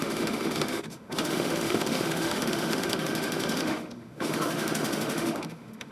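Domestic sewing machine stitching a narrow zigzag seam through knit fabric, running at a fast, even pace in three runs, with short stops about one and four seconds in. It stops about five and a half seconds in, and only a few faint clicks follow.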